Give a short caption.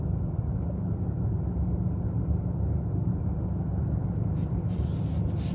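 Steady low hum inside the cabin of an Alfa Romeo Tonale stopped at a traffic light.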